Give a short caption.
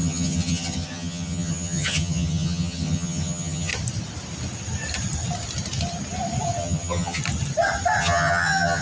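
Javan myna bathing in a water tub, with scattered sharp splashes and flicks of water.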